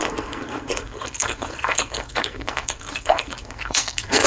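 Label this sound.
eating noodles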